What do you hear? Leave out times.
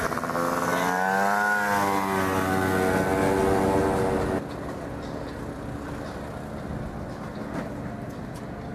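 Race motorcycle engines running in the paddock.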